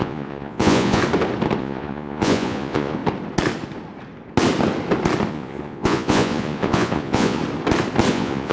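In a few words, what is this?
fireworks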